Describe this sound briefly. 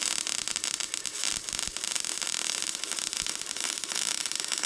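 Flux-core wire-feed welder arc crackling steadily as it welds stainless steel exhaust pipe.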